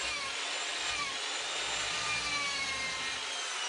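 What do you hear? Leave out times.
Corded electric drill running into a plywood panel, its motor whine rising and falling as the trigger is worked.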